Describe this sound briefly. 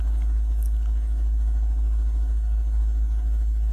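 A steady low hum throughout.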